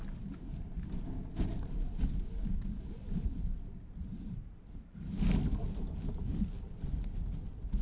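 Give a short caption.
Wind buffeting the microphone of the drone's GoPro Session 5: an irregular low rumble that swells and fades in gusts.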